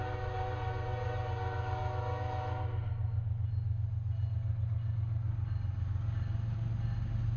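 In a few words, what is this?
train horn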